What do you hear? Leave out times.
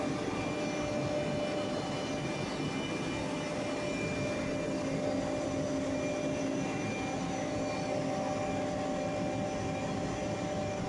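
Wimak Safir 2128 CNC router running: a steady mechanical hum and noise with several held whining tones as the head travels over the board.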